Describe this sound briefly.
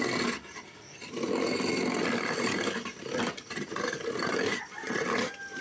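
Electric ice shaver running, its blades grinding blocks of frozen tea ice cream into shavings as the lever presses them down.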